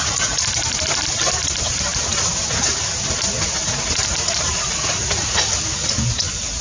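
Close-up eating sounds: crisp grilled meat torn apart by hand and chewed, with a quick run of sharp crackling clicks about a second in, then scattered single clicks.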